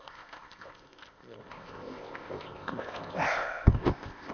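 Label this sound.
water splashing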